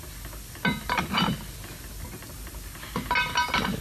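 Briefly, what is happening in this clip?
Steel valve bar clanking against a 2x2 plug valve's retainer as the retainer is turned down into the valve body.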